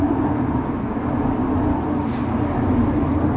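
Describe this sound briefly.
A steady low machine hum.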